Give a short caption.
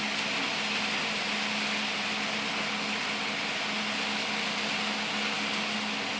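HO scale model freight train rolling past on its track.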